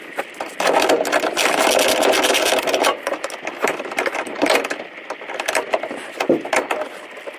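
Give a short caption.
Ratchet wrench clicking in several bursts as bolts are run in.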